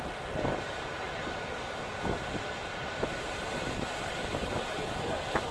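Steady outdoor city din with irregular sharp clacks and voices of people in the background.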